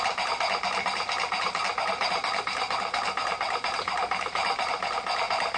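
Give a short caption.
Märklin 16051 compound twin-cylinder stationary steam engine running on live steam: a fast, steady mechanical clatter with the chuff of its exhaust.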